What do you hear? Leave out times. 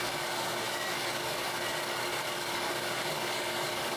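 Small benchtop disc sander running steadily, a constant motor whir with one held tone, as small plastic curling-shoe slider pieces are shaped against its sanding disc.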